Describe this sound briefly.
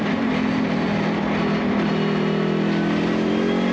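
Race car engine heard from inside the cabin, pulling hard under full throttle: its pitch climbs and drops back several times as it shifts up through the gears.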